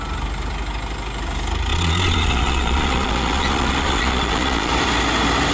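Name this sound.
backhoe loader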